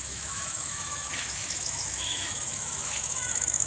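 Insects chirring in a steady, high-pitched drone, picked up by a smartphone's built-in microphone.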